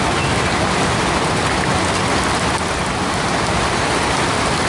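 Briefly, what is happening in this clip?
Steady, even rain.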